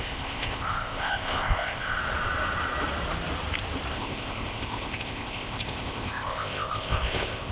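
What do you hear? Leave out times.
Steady rain falling.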